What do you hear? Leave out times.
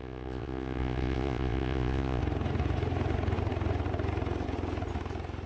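A helicopter flying past.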